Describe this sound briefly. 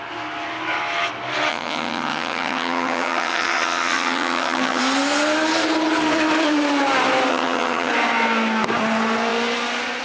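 Single-seater racing car's engine revving hard under acceleration, its pitch climbing and dropping back several times with gear changes. It grows steadily louder to a peak.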